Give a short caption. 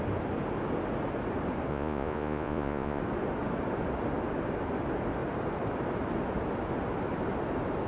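Steady rushing of a tall, roughly 130-metre waterfall, a dense, even noise of falling water.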